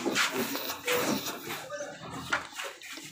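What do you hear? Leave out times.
Close-up chewing of chatpate, a crunchy spicy puffed-rice snack: a quick run of short crisp crunches, with brief murmured voices in between.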